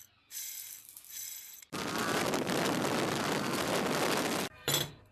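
Bicycle freewheel's ratchet pawls clicking in two short runs as the freewheel wrench is turned. Then loud wind rushing over the microphone of a moving motorcycle for about three seconds, cutting off suddenly.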